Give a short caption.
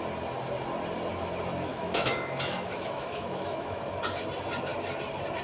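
Fried rice cooking in a wok over a gas burner: a steady sizzling rush.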